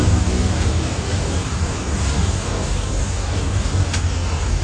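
Steady low rumble of background noise, with a single sharp click about four seconds in.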